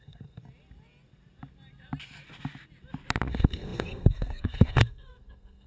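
A quick run of loud knocks and rustling, heaviest from about three to five seconds in, that stops abruptly.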